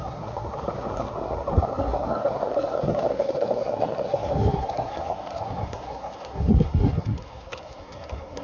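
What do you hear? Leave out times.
Garden-railway model locomotive running along the track.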